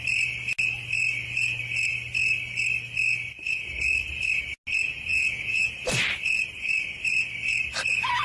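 Insect chirping: a steady, evenly pulsing high trill over a low hum, with one sharp thump about two-thirds of the way through.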